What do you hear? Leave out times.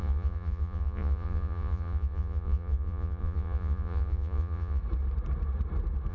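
Steady low wind rumble on the microphone with tyre noise from a bicycle rolling along a rain-wet road, heard through a bike-mounted camera.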